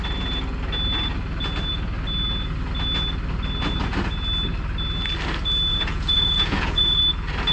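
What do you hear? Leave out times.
Sand delivery truck running as it reverses, its reversing alarm beeping steadily in a high, even repeat over the engine.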